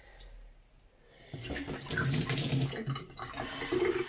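Kitchen tap running water into a small glass jar held under it, starting about one and a half seconds in.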